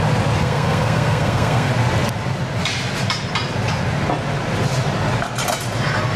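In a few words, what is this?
glassblowing tools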